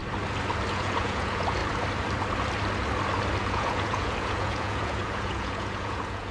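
Jacuzzi J335IP hot tub jets churning the water, a steady rushing, bubbling sound with a low hum underneath, fading out near the end.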